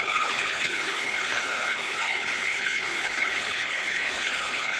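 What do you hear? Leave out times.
Electric angle grinder with a wire wheel starting up and running with a steady high whine as it scrubs rust off a steel suspension arm.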